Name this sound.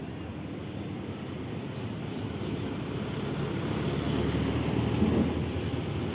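tractor engine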